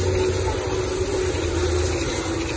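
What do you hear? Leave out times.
Steady low mechanical hum.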